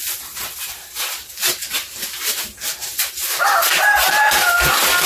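Paper and plastic wrapping crinkling and rustling as a packed item is unwrapped by hand. About three and a half seconds in, a drawn-out pitched sound lasting about two seconds, the loudest thing here.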